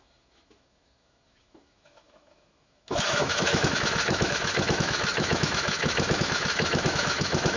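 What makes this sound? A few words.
small engine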